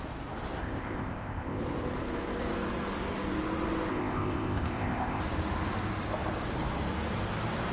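Steady road-traffic noise, with the low hum of a motor vehicle's engine growing slightly louder in the middle.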